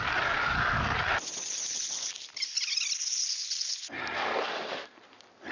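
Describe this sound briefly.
Hand ice auger being cranked into lake ice.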